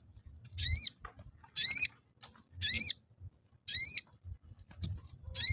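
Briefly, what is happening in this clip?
Male olive-backed sunbird calling.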